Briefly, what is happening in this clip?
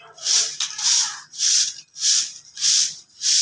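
Straw broom sweeping a concrete floor in short, regular swishes, about six strokes.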